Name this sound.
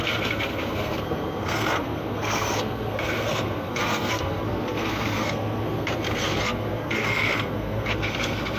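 concrete scoop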